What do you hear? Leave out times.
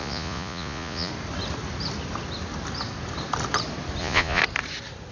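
A plastic water bottle is handled and water is poured from it into an aluminium mess tin.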